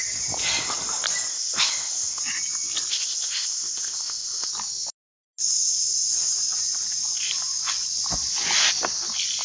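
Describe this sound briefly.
Steady, high-pitched drone of an insect chorus, with scattered light rustles and clicks as monkeys move about.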